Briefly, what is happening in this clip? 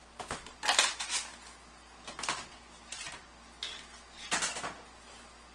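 A cardboard trading-card hobby box is opened by hand and its wrapped card packs are handled and set down in stacks on a table: irregular crinkles, taps and rustles.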